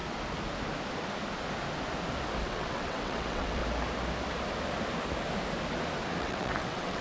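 Steady rush of water pouring over a small river waterfall.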